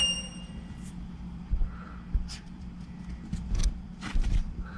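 A short ringing ping near the start, then scattered soft thumps and brief rustles as a toy poodle moves about on the floor, over a steady low hum.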